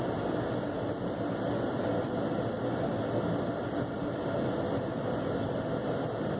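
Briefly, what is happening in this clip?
Steady engine and road noise inside the cabin of a Chevrolet Cavalier driving at a constant pace on a snow-covered road.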